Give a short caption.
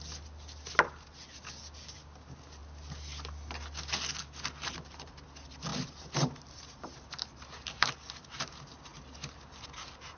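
Nylon strap webbing pulled through a buckle and wrapped around a roof-rack crossbar: repeated swishing and rubbing with scattered sharp clicks.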